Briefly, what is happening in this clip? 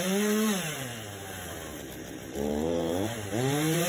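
Two-stroke chainsaw revved to full throttle and cutting into a tree trunk in two bursts.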